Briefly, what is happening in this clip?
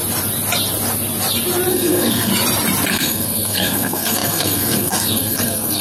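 Small birds chirping on and off, with a few sharp clinks of cutlery on dishes.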